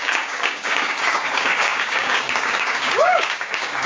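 Audience applauding, a dense patter of many hands clapping, with a brief rising-then-falling whoop from the crowd about three seconds in.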